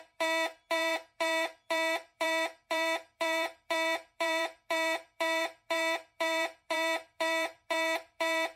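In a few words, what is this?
fire alarm horn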